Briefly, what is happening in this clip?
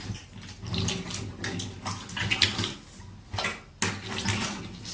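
Rubber rain boots treading on mashed food in shallow liquid in a bathtub: a long irregular run of wet squelches and splashes.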